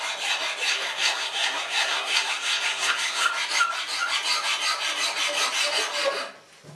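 A hand tool scraping wood in quick, even back-and-forth strokes, several a second. It stops near the end.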